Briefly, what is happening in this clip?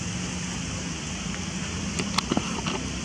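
Steady outdoor background noise.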